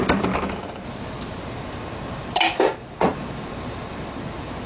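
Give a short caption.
A hand pepper mill grinding black pepper.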